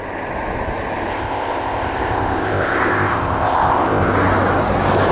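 Diesel multiple-unit passenger train approaching, its engine drone and wheel rumble growing steadily louder.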